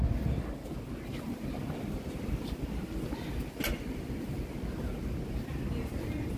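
City street traffic: a steady low rumble of vehicles, with one sharp click about three and a half seconds in.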